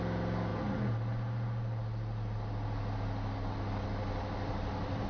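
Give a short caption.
2011 Chevy Tahoe 5.3-litre V8 idling through a Frankenstein Gibson cat-back exhaust.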